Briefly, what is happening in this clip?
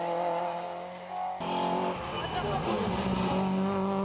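Rally car engine running hard along the stage, its revs climbing and falling through gear changes and lifts, with several sudden drops in pitch.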